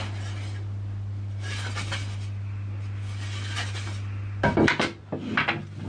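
Strips of plum wood and a paler wood handled over a wooden workbench: soft sliding and rubbing, then a cluster of sharp wooden knocks about four and a half seconds in and a smaller one a second later as the strips are laid together. A steady low hum sits underneath.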